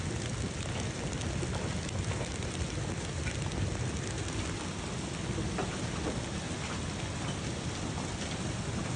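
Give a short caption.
Large hailstones mixed with heavy rain pelting a lawn and gravel yard, a dense, steady clatter and hiss of countless impacts.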